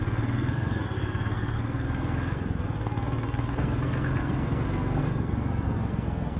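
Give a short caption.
Royal Enfield Classic 350's single-cylinder engine and exhaust running steadily as the motorcycle rides along, a rapid even pulsing beat.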